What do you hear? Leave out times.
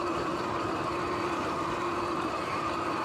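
Sur-Ron X electric dirt bike riding at speed: a motor and drivetrain whine that rises and falls in pitch as it speeds up and eases off, over the rush of tyres on grass. The bike's bearings are worn and noisy.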